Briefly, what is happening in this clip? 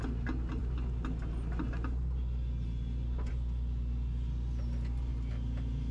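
Excavator's diesel engine running steadily at working revs, heard from inside the cab.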